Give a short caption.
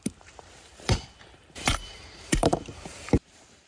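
Hatchet chopping a cow's head on a wooden block.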